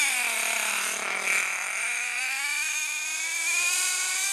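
Nitro RC monster truck's HPI F4.6 two-stroke glow engine revving as the truck drives. It blips at the start and winds down for about a second and a half, then climbs steadily in pitch as the truck accelerates away.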